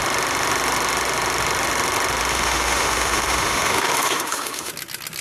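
Film projector running with a steady fast mechanical clatter. About three and a half seconds in it breaks into a short loud burst, then quieter irregular clicks and pops.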